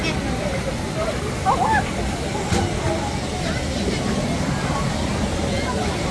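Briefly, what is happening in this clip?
Outdoor ambience of a busy swimming pool: distant voices of swimmers over a steady hiss.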